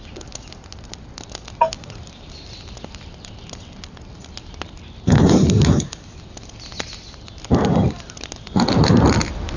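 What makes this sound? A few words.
rustling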